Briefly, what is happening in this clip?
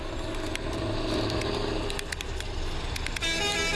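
Scania R500's V8 diesel running through an open pipe with no silencer, a steady low drone as the truck drives at motorway speed.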